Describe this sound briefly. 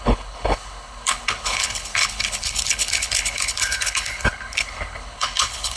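Small irregular clicks and scratchy scraping from handling a laptop's copper heat-pipe cooler and its screws while it is seated on the processor. The sounds come in several short clusters with quiet gaps between them.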